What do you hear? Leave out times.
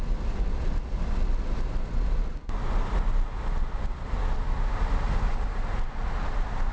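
Steady road and wind noise inside a car cabin at highway speed, a continuous low rumble.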